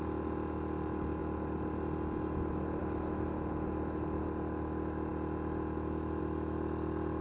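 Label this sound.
outboard motor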